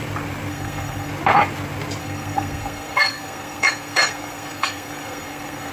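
Kitchenware clinking on a counter while bread is rolled flat: a couple of sharp clinks about one and a half seconds in, then four more over the next few seconds, each with a short ring like crockery or a utensil knocking a plate.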